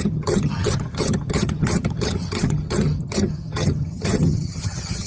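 Hand wrench working a nut on a semi-trailer's air spring mounting, in short rasping strokes at about four a second. About four and a half seconds in the strokes stop and a steady high hiss begins.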